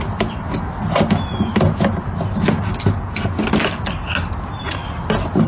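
Scattered light clicks and knocks at irregular intervals as an old ATV winch solenoid is worked loose by hand and lifted from its mount with its wiring attached.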